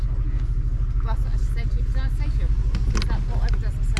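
Outdoor background with a steady low rumble, faint voices of people nearby, and a few light clicks near the end as plastic action figures are handled on a table.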